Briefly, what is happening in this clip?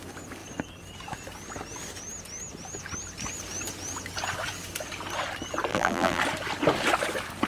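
Tall dry grass rustling and swishing as people push through it.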